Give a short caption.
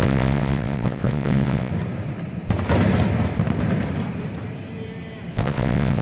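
Aerial fireworks display.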